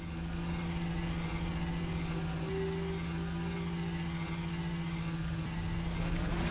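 A loud steady rumbling drone with a low hum, starting abruptly. Near the end a rising whoosh builds up.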